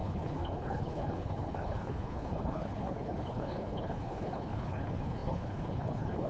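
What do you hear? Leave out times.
Scattered short calls of distant birds over a steady low outdoor rumble on an open river.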